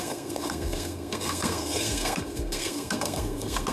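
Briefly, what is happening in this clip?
Plastic spoon-spatula stirring and scraping thick semolina halwa in a nonstick pan: irregular scrapes and knocks against the pan throughout, over a light sizzle from the butter-cooked semolina.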